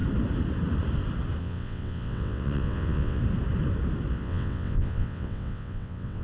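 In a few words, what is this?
wind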